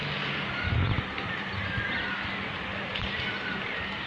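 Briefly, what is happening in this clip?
Newborn puppies whimpering faintly: many short, high cries that rise and fall in pitch, one after another, the cries of cold, wet pups. A steady low hum runs underneath.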